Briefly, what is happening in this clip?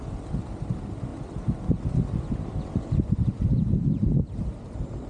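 Outdoor ambience: wind buffeting the phone's microphone over a low steady rumble.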